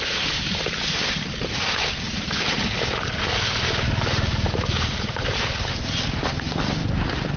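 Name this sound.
food mixing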